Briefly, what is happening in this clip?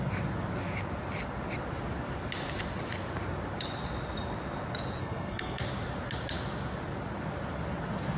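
A metal spatula scraping wet casein curd off filter paper into a glass petri dish: faint scrapes and small ticks over a steady low hum.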